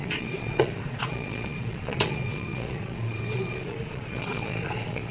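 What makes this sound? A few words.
chirp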